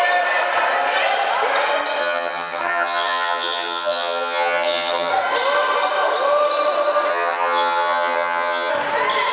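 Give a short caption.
Basketball bouncing on a hardwood court in a large, echoing sports hall, mixed with voices calling out.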